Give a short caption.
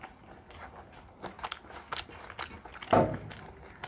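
Close-miked eating sounds: quiet, scattered wet clicks and smacks of chewing rice and fish curry, with fingers mixing rice on a metal plate.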